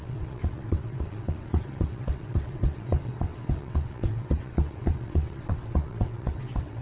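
Boiled chicken breast being pounded with a wooden pounder on a plastic cutting board: repeated dull thuds, about four a second, as the meat is crushed into shreds.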